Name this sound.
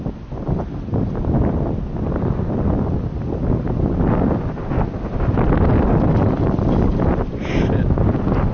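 wind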